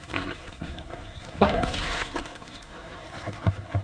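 Pig feed poured from a plastic bucket into a feed pan, with a short rush of grain about one and a half seconds in among scattered knocks and rustles.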